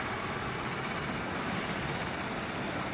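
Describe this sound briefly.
Heavy-haulage truck diesel engines running, loud and steady.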